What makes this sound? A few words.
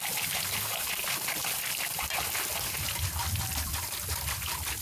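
duck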